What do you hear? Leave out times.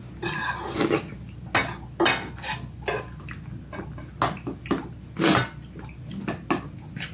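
A metal spoon and chopsticks clinking and tapping against stainless steel bowls, in scattered irregular clicks, with soft wet eating sounds between them.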